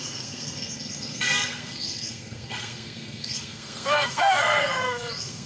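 A rooster crowing once about four seconds in, the loudest sound, with a falling tail; two shorter calls come before it. Small birds chirp throughout.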